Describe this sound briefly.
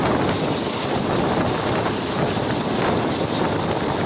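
Indian Railways passenger coach running along the track, heard from on board: a steady rumble of steel wheels on rail with a clatter over the joints.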